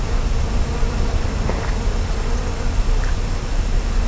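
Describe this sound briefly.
Steady insect buzzing, an even hum that holds the same pitch throughout, over a low rumble of wind on the microphone.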